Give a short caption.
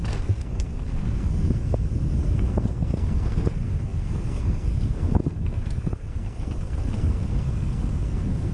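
Wind buffeting the microphone on a bike riding a rough dirt trail, with scattered irregular knocks and rattles from the bumps.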